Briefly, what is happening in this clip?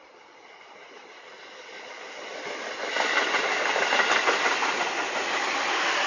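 Electric trains passing close by.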